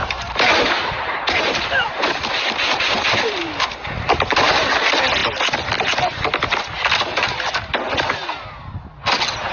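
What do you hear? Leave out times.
Film battle soundtrack: sustained rapid gunfire in a forest firefight, shots cracking close together almost without pause.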